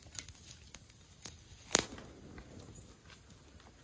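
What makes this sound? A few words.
campfire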